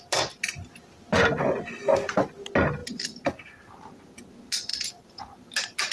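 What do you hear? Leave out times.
Hard plastic parts of a toy locomotive being handled and taken apart.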